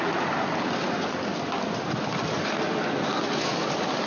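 Footsteps clicking on the hard floor of a busy railway station hall, irregular and overlapping, over the hall's steady hubbub. One sharper knock comes right at the start.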